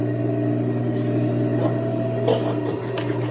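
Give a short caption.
Industrial sewing machine running with a steady hum as binding tape is sewn onto swimsuit fabric, with a few light clicks scattered through.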